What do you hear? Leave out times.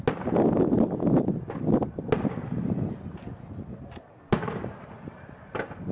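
Aerial firework shells bursting: a string of sharp bangs with crackling in between.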